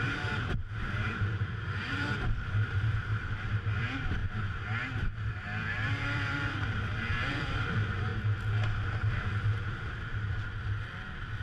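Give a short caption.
Racing snowmobile engine heard from on board, revving up and down again and again as the throttle is worked.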